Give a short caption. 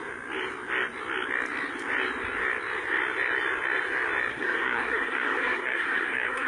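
Breeding chorus of many male Indian bullfrogs croaking together in monsoon floodwater.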